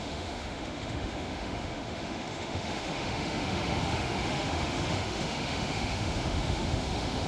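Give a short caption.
Strong wind buffeting the microphone with a low rumble over the rush of waves breaking on rocks, swelling and easing in gusts.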